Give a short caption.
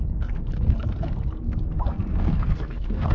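Wind rumbling on the microphone over water lapping and splashing against a fishing kayak's hull, with scattered small knocks and splashes.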